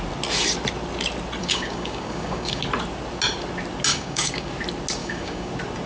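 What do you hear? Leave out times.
Spoon and fork clinking and scraping against a ceramic plate, about ten light clicks at irregular intervals.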